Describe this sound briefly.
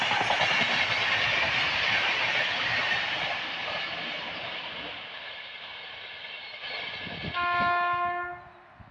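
Indian Railways express train passing at high speed.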